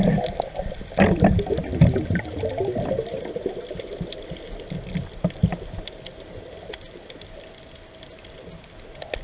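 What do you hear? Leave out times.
Underwater sound picked up through a GoPro Hero3's waterproof housing: water moving and sloshing around the camera, with scattered sharp knocks and clicks.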